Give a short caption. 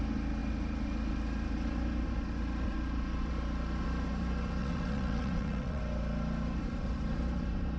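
Polaris Scrambler 1000 ATV's twin-cylinder engine running under load while it ploughs through deep water, its revs rising and falling.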